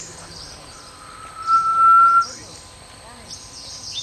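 A bird's single long, steady whistled note lasting about a second and a half, growing louder before it stops abruptly. Behind it is a faint, patchy high-pitched chirring.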